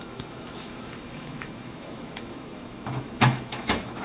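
A few faint ticks, then sharp metallic clicks and knocks in the last second as a screwdriver and screw are worked against the metal expansion-card bracket at the back of a desktop PC case.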